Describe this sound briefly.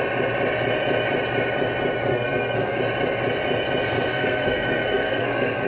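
Scale RC hydraulic excavator, a 1/14 Hitachi Zaxis 330 model, running steadily while it digs and lifts a bucket of topsoil.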